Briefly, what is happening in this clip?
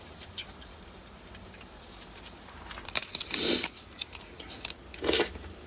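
A person eating, with chewing and a handful of short, sharp sounds scattered through it, over a low steady hum.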